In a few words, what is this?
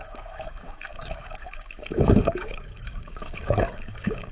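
water splashing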